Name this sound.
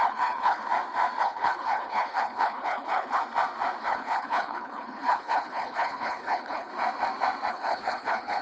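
model train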